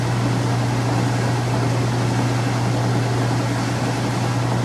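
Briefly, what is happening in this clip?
Kenmore 800 Series washing machine running with a steady low motor hum and an even whir, with no rhythm of agitation strokes.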